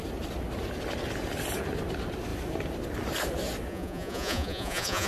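Steady low outdoor rumble with a few brief rustles of clothing and camera handling, about one and a half seconds in, again near three and a half seconds, and at the end, where the sound cuts off suddenly.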